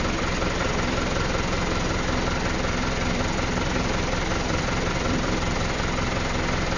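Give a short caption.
An engine idling steadily.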